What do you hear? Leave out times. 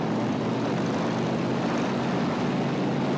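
Motorcycle engine running steadily at road speed, buried in loud wind rush on the microphone.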